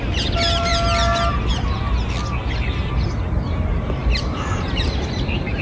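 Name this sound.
birds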